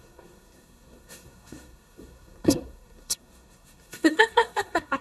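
A plastic basin knocks onto a wooden floor about two and a half seconds in, with a lighter click just after and a few faint taps before. Near the end comes about a second of short, quick, high-pitched sounds.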